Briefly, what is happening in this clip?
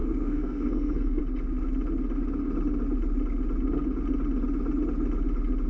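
Boat engine running steadily, a constant unbroken drone.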